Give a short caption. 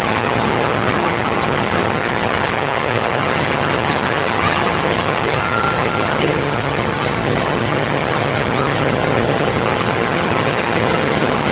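Boat engines running with a low, steady drone, over wind on the microphone and surf.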